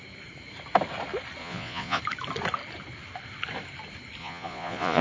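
Wet sardine gill net hauled by hand over a small boat's gunwale: irregular short clicks, rustles and splashes as the mesh and caught sardines come out of the water.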